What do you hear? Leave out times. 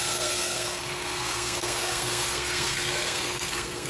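Soaked mung beans sizzling in hot oil with sautéed pork and onion in a pot, stirred with a wooden spatula that knocks against the pot several times.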